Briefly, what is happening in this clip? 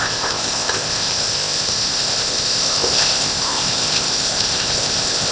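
Tteokgalbi, Korean minced short-rib patties, sizzling steadily as they fry, with occasional sharp clicks.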